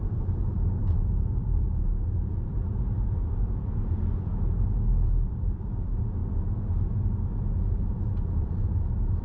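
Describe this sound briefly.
Car driving steadily at road speed, heard from inside the cabin: a continuous low rumble of tyres and engine.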